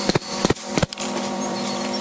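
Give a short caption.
Nail gun firing brads into the cabinet's wooden side panels.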